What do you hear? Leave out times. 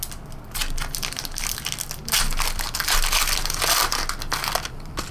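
Foil wrapper of a trading-card pack being torn open and crinkled in the hands, in two noisy, crackling stretches.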